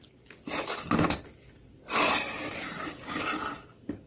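Glazed ceramic birdhouse handled and then turned around on a wooden box lid: a brief knock about a second in, then a rough scraping rub lasting nearly two seconds.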